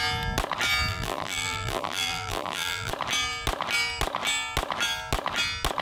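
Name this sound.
pistol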